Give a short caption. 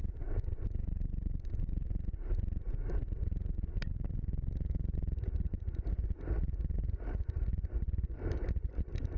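Wind rush and road rumble picked up by a handlebar-mounted camera on a moving road bike.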